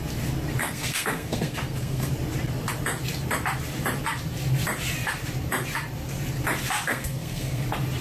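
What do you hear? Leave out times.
Table tennis rallies.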